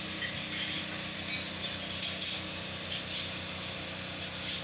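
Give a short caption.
A steady low mechanical hum.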